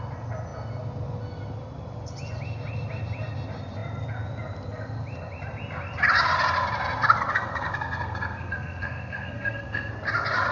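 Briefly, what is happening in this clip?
Wild turkey gobblers gobbling, about seven loud rattling gobbles, several coming in quick pairs as more than one bird answers. Between them come short runs of evenly spaced yelping notes.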